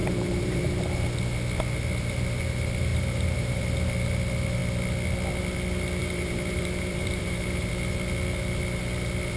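Steady low hum of the saltwater aquarium's water pumps, with a few faint whining tones over it, heard underwater from inside the tank.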